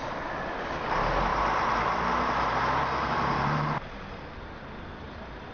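Road traffic: a bus pulling away, then a dark SUV driving close past with its engine note rising slightly, the loudest part. The sound cuts off suddenly about three and a half seconds in, leaving a quieter outdoor background.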